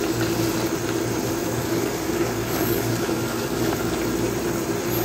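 Pot of sotanghon glass-noodle soup bubbling gently on a gas stove: a faint, steady simmering hiss.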